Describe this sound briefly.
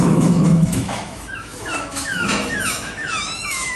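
Very young animals crying.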